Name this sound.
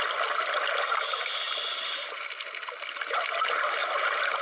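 scuba bubbles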